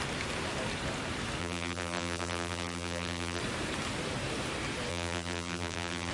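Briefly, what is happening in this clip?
Hurricane Sandy's wind and rain, heard through an open window screen: a steady rushing hiss of rain with wind noise, and a couple of faint sharp ticks.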